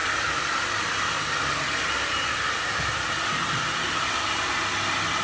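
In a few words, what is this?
hair dryer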